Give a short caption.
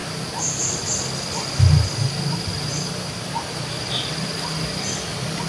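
Insects droning steadily at a high, even pitch.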